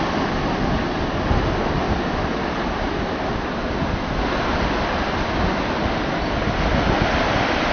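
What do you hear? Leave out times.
Ocean surf breaking over a rocky reef as a steady rush, with wind buffeting the microphone in gusts.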